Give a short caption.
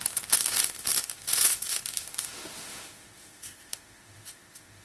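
Crinkling of a thin clear plastic packaging bag being handled and laid down.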